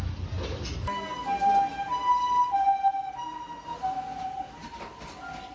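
Japanese ambulance siren sounding its two-tone hi-lo call, one note about half a second then the other, over and over. It starts abruptly about a second in, after a low rumble. Both notes slide slightly lower and the siren fades as it moves away.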